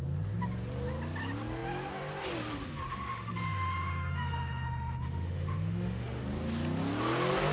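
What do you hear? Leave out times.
A car engine revving hard over and over.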